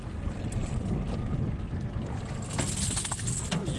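A freshly landed threadfin salmon thrashing on an aluminium boat deck, giving a burst of knocks and metallic rattling from about three seconds in, over a steady low rumble.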